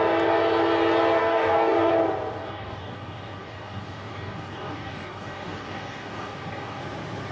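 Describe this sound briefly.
Norfolk Southern GE AC44C6M diesel locomotive's air horn sounding four chord blasts, long, long, short, long: the grade-crossing signal. Between the blasts the approaching train grows steadily louder.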